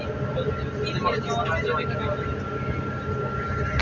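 Passenger train running, heard from inside the carriage as a steady low rumble. A thin steady whine starts about a second in and holds.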